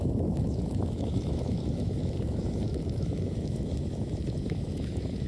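Wind buffeting the microphone, a fluttering low rumble, over faint crackling from a steak searing on a small griddle.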